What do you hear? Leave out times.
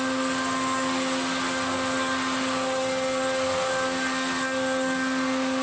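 CNC milling machine's spindle running with its cutter milling a metal plate: a steady whine of several tones over the rasp of the cut.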